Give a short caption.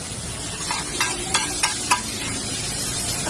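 Noodles sizzling on a large flat street-food griddle, with a metal spatula clacking and scraping against the griddle as they are tossed and mixed.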